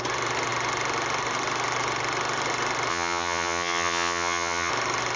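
A steady, machine-like drone with a low hum under a dense hiss, starting with a short knock and cutting off suddenly at the end.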